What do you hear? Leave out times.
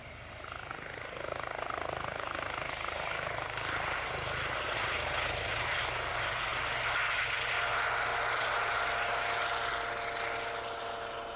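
Eurocopter EC135 T3H twin-turbine helicopter with its Fenestron shrouded tail rotor, running steadily in a low hover.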